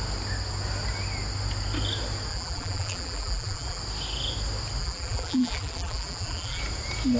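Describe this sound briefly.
Steady high-pitched insect drone from forest insects, two constant tones held throughout, with faint scattered bird chirps. A few brief soft low sounds stand out.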